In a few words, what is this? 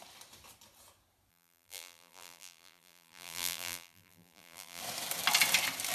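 crisp packet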